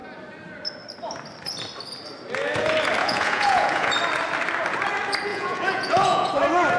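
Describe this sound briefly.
Basketball being bounced on a gym's hardwood floor.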